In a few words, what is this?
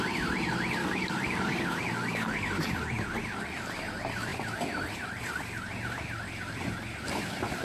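alarm tone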